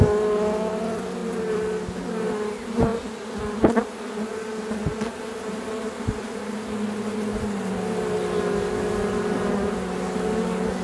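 A swarm of honeybees buzzing at close range as it crowds into a nucleus hive: a steady hum of many wings, with a few light taps scattered through.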